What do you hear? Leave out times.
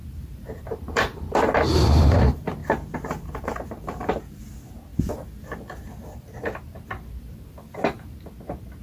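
Scattered clicks and knocks of vacuum-cleaner parts being handled and fitted, as the height-adjuster wheels of a Dirt Devil Dynamite Plus upright are worked into place.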